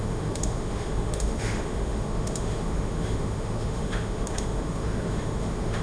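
A handful of faint computer mouse clicks at irregular intervals over near-silent room tone.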